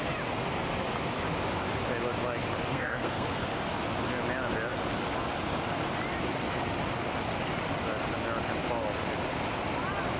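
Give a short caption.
Steady rushing of Niagara's American Falls, heard close up at the brink where the river pours over the crest.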